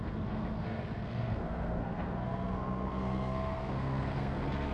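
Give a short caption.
Honda CBR250RR motorcycle engine running under way, its pitch rising and falling as the rider opens and closes the throttle, with wind noise on the microphone.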